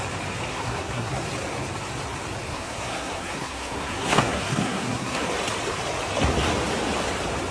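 Pool water sloshing and splashing as a hippopotamus wades in, with louder splashes about four and a half and six and a half seconds in.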